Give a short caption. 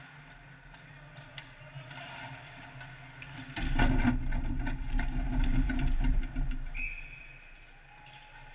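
Ice hockey play close by: skates scraping and sticks clacking on the ice.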